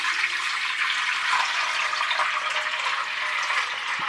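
Water being poured steadily from a plastic pitcher into the clear bowl of a party drink fountain, a continuous splashing pour.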